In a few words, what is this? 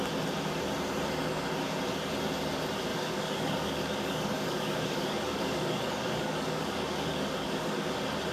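mechanical hum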